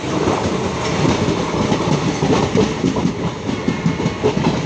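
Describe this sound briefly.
Passenger train running at speed, heard from aboard a coach: a steady rumble with the wheels clattering rapidly over the rail joints.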